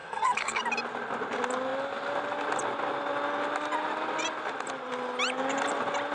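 Car engine and tyre noise heard from inside the cabin while driving, the engine note rising gently with the revs, dropping briefly about five seconds in, then climbing again. Occasional short high squeaks and clicks come over it.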